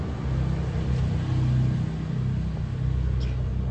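A steady low rumble.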